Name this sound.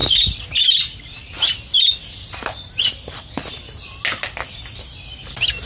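budgerigar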